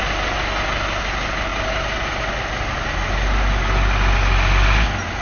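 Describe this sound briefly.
A New Holland farm tractor's diesel engine idling steadily close by.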